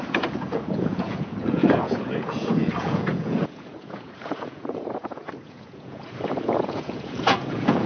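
Wind buffeting the microphone with water slapping against a small boat's hull, and scattered short clicks. The sound drops suddenly about three seconds in and picks up again a few seconds later.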